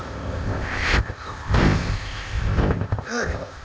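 Wind rushing and buffeting the microphone of a camera riding in a swinging Slingshot capsule, a low rumble rising and falling in swells, loudest a little under halfway in. A rider's short exclamation comes about three seconds in.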